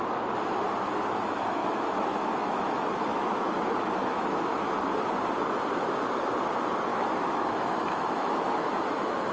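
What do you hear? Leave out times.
Steady rushing of a mountain stream tumbling over small rock cascades.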